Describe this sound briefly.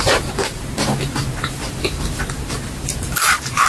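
Close-up crunching and chewing of dried fruit and vegetable chips: four spells of rapid crisp crunches as fresh pieces are bitten, with quieter chewing between them.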